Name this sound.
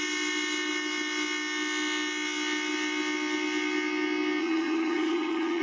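train horn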